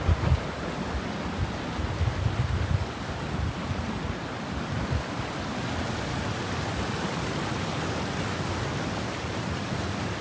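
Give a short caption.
Rushing water of a fast-flowing stream.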